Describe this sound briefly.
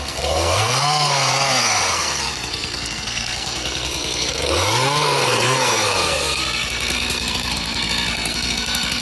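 Stihl two-stroke chainsaw revving up and back down in short bursts, several times, and idling in between.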